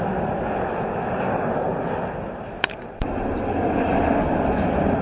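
Jet airliners on landing approach passing by: a steady engine rumble and rush from a twin-engine jet, broken by two sharp clicks about halfway through, then the engine noise of an arriving Boeing 777 freighter, a little louder.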